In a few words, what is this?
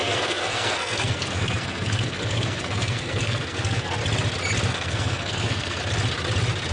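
tractor engine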